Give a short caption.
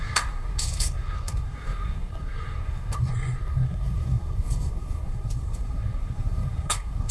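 Scattered light metallic clicks and clinks of small tools and parts being handled, over a steady low hum.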